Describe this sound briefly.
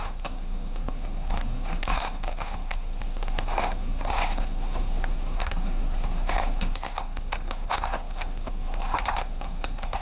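Face-turning octahedron twisty puzzle being turned by hand through a repeated move sequence.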